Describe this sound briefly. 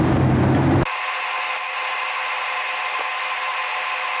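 Steady running noise of the Ford Focus's engine bay, with a deep hum.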